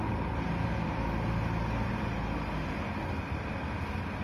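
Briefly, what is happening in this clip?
Diesel engines of a JCB backhoe loader and a Tata SE 1613 tipper lorry running steadily, heard from a distance, with a low rumble and no distinct knocks.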